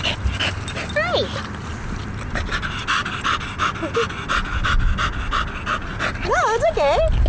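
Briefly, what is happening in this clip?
Dog panting hard in quick, even breaths.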